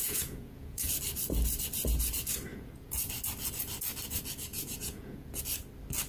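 A Staleks Pro nail file on a metal base rasping across the free edge of a thumbnail in quick back-and-forth strokes. The strokes come in runs with short pauses between them, with a couple of low bumps about one and a half and two seconds in and a few single strokes near the end.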